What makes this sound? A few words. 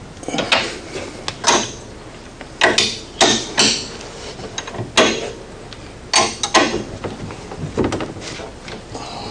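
wrench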